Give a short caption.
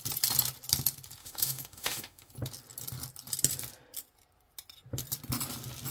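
Metal costume jewelry clinking and jangling as hands rummage through a pile and set bangle bracelets down on a table.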